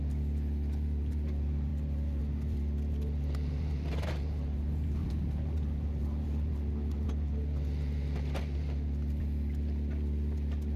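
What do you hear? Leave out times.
An engine running steadily at a constant speed, a loud, unchanging low drone. Several sharp knocks and scrapes sound over it.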